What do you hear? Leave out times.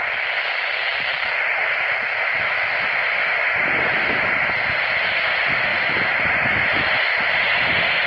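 Steady static hiss from a Midland handheld weather radio's speaker, the sound of a weak or missing broadcast signal.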